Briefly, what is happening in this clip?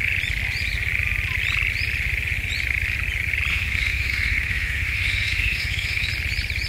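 Dense, steady chorus of many frogs calling from flooded rice paddies, which the recordist takes to be mostly black-spotted pond frogs (tonosama-gaeru), perhaps with other species, and short bird chirps above it.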